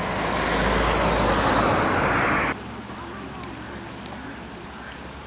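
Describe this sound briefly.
Road traffic on a highway heard in several cut segments.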